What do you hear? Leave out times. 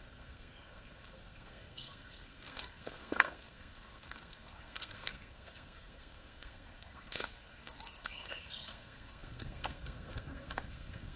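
Small campfire of dry leaves and twigs catching and crackling, with sharp snaps scattered throughout.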